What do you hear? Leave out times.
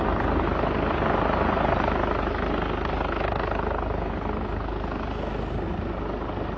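AgustaWestland AW139 twin-turbine helicopter, its rotor beating heavily as it flies low and comes in to land.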